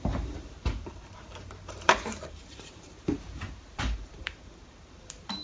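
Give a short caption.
Scattered light knocks and clicks in a small room, about a dozen.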